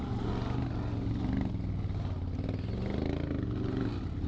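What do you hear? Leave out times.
Can-Am Renegade 1000 XXC ATV's V-twin engine running on a trail ride, its pitch rising and falling as the throttle opens and closes, with clatter from the machine over rough ground.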